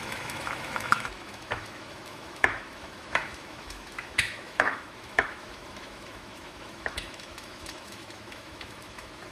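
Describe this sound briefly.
An egg frying in a small pan, sizzling steadily.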